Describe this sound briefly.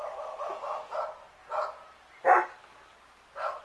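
A dog barking repeatedly in short barks, some coming in quick runs.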